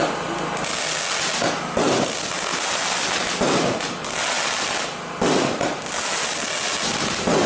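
Ardi Showbox Fascination consumer firework cake firing: four sharp reports about two seconds apart over a continuous crackling hiss of bursting effects.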